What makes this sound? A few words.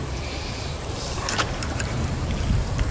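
food packet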